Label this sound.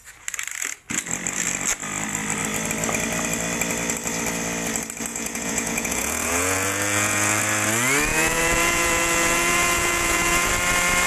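brush cutter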